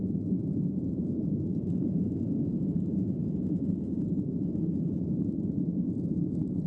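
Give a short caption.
Boeing 737-800's CFM56-7B turbofan engines at takeoff thrust, heard from inside the cabin, with the airliner rolling down the runway: a loud, steady, deep rumble.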